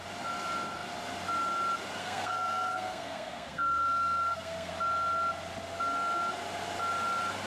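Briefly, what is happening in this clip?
JLG 450AJ boom lift's motion alarm beeping over and over at one steady pitch while the boom is worked.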